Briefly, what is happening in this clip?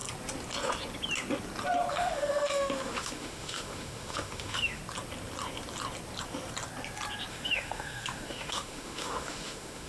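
Close-miked chewing and small mouth clicks of someone eating jengkol stew by hand, with fingers picking at a banana leaf.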